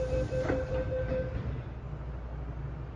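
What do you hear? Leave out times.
MTR Metro-Cammell M-Train doors closing.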